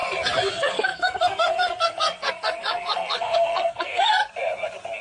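A person laughing hard: a long run of quick 'ha-ha-ha' pulses, about five a second, starting about a second in and stopping a little after four seconds.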